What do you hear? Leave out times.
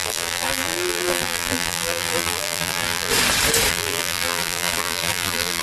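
Chopped onion sizzling steadily in hot oil in a frying pan.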